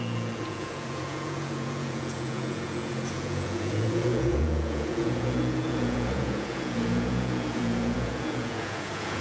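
Nissan GT-R's twin-turbo V6 running at low revs as the car creeps along at walking pace, its pitch shifting slightly with light throttle. A deeper drone comes in about halfway through.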